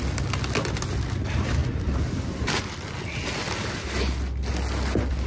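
Black plastic bag wrapping crinkling and rustling as it is pulled and bunched off a box by hand, with a louder crackle about halfway through and a sharp snap near the end.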